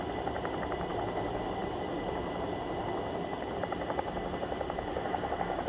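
CH-47 Chinook tandem-rotor helicopter hovering low, a steady rumble with a thin high whine and the rapid beat of its rotor blades, which grows stronger about three and a half seconds in.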